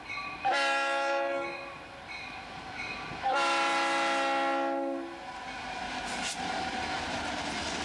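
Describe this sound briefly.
Air horn of a CSX freight led by an ex-Seaboard SD50 locomotive, blowing a chord of several notes in the grade-crossing pattern: long, long, short, long.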